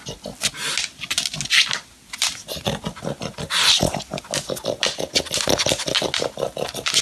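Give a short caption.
A pug sniffing and snuffling rapidly along the floor, a noisy run of quick nasal sniffs like a vacuum cleaner, as it hunts for leftover food pellets.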